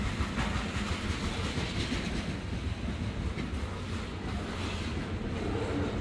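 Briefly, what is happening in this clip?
Freight train's high-sided trash cars rolling past close by, steel wheels clacking rhythmically over the rail joints.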